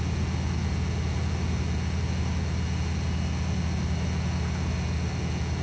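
Twin radial engines of a Lockheed Lodestar running steadily as the plane rolls along the runway: an even, low drone.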